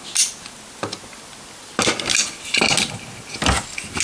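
Small metal parts of a Goat Guns miniature AK-47 replica clicking and scraping while being pushed together by hand as the dust cover is worked into place. There is a single sharp click about half a second in, then bursts of light clicks and taps from about two seconds on.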